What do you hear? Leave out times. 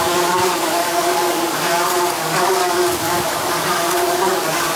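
A flying insect buzzing, a steady hum that wavers slightly in pitch as it moves about.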